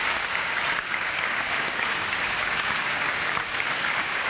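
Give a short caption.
Large stadium crowd applauding steadily, with faint scattered cheers.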